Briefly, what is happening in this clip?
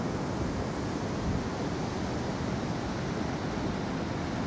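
Glymur waterfall's water falling into its canyon: a steady, unbroken rush.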